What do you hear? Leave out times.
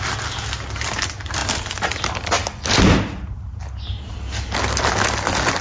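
Plastic packaging crinkling as a bagged wiring harness kit is handled.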